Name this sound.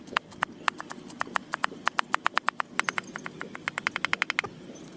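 knife chopping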